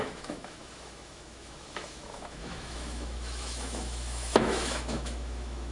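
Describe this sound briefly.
Knocks and rubbing as a large sheet of notes on a whiteboard is handled and swapped.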